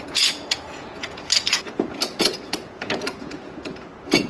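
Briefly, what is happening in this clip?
Metal hand tools and a spring-compressed shock absorber clinking and clattering on a tool cart's tray as they are handled and set down: a run of irregular sharp clicks and knocks, a few louder ones among many light ones.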